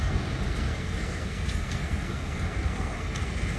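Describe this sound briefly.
Freight hopper wagons of a long train rolling past close by: a loud, steady rumble of steel wheels on the rails.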